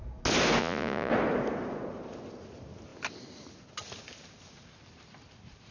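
A single gunshot about half a second in, fired at a deer, its report rolling away through the woods for about two seconds. Two sharp clicks follow a few seconds later.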